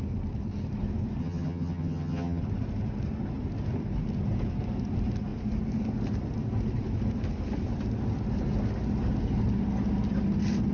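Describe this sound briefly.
Engine and road noise of a moving vehicle heard from inside the cabin.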